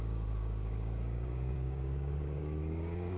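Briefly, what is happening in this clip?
2002 Suzuki GSX-R750's inline-four engine pulling away under acceleration.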